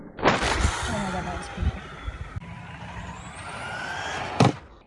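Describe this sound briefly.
Electric radio-controlled trucks accelerating, their motors whining and rising in pitch in three spells that cut off abruptly, with sharp knocks from jumps and landings. In between, the sound is duller and more muffled.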